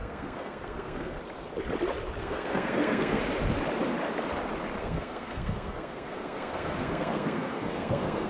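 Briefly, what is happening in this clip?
Small sea waves breaking and washing up a sandy beach, rising and falling.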